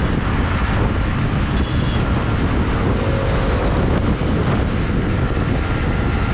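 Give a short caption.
Steady road and wind rumble heard from a vehicle riding through city traffic.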